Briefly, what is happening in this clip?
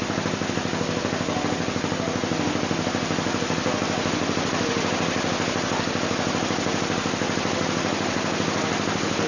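A small engine running steadily with a fast, even pulse, over a steady hiss.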